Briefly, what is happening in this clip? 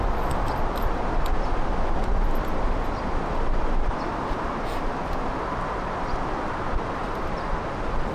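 Metal clinks and rattles from a lightweight Trail Jack motorcycle stand being handled and set against a motorcycle's rear swingarm.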